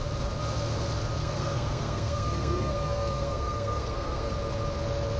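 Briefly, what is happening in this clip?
Kubota M6060 tractor's four-cylinder diesel running steadily under load while driving a sickle bar mower through standing hay, with a steady whine over the engine.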